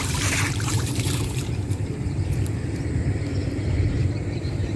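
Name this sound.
water splash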